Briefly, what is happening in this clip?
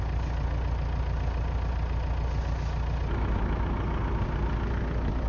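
Old tractor engine running steadily.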